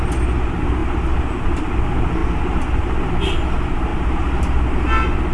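Steady background hum and hiss, strongest low down, with a few faint clicks.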